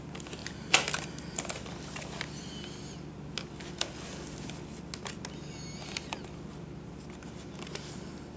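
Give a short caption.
Light plastic clicks and knocks from a Panasonic Palmcorder VHS-C camcorder being turned over in the hands while its eyepiece viewfinder is folded down.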